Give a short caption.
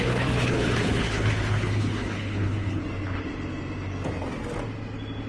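Garbage truck running, with a whine of many tones slowly falling in pitch as a load of trash is tipped.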